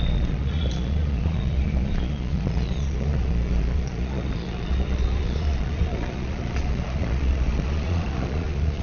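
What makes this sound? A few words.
footsteps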